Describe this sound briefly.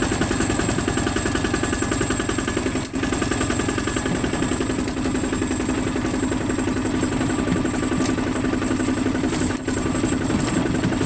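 Two-wheel walking tractor's single-cylinder diesel engine running steadily under way, with a rapid, even chugging beat at constant speed.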